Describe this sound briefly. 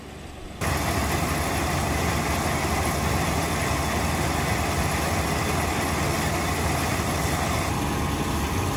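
Minneapolis Moline 1200 corn sheller running with the John Deere tractor beside it, a steady loud mechanical din of engine and machinery.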